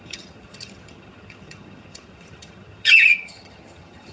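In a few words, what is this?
budgie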